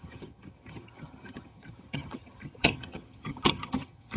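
Several sharp clicks and knocks, mostly in the second half, from work on a car during brake bleeding.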